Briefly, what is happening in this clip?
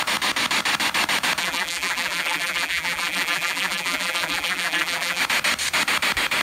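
Spirit box sweeping through radio stations: steady static hiss chopped into rapid, evenly spaced pulses, with no voices coming through.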